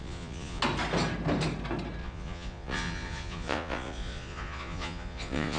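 Metal clanking and clinking from shunting work on railway freight wagons: a series of separate bangs with a metallic ring, the loudest near the end.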